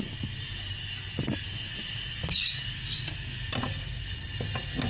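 Combination wrench clicking against the clutch pedal's adjusting nut and bracket as the nut is loosened: four short sharp clicks, the loudest about a second in, over a low steady hum.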